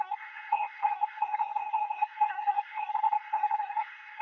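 Morse code: a single steady-pitched beep keyed on and off in irregular short and long pulses over a constant background hiss, like a radio signal.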